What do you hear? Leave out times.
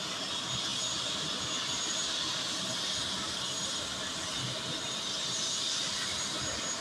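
Helicopter on the ground with its rotors turning: a steady turbine whine over the rush of the rotor.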